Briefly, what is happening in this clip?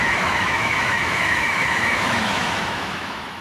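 Amtrak Acela Express high-speed trainset passing close by at speed without stopping.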